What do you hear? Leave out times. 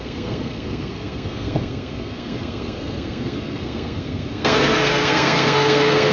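Steady engine and road noise inside a pickup truck's cab while driving.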